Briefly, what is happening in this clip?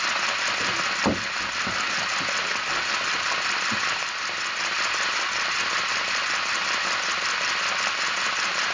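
Aster BR 52 live-steam model locomotive's cylinders and running gear turning fast on compressed air, the wheels spinning free on a stand: a rapid, even rattle and hiss of exhausting air and moving rods, with a couple of brief knocks. The drive is being run in on air.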